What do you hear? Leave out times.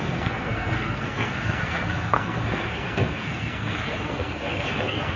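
Street commotion.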